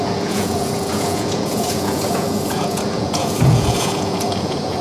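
Operating-room sounds during surgery: small clinks of metal surgical instruments over a steady hum and hiss from the equipment, with one dull thump about three and a half seconds in.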